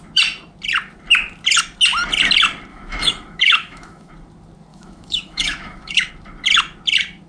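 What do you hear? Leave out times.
Budgerigars chattering: fast strings of short, high chirps and squawks.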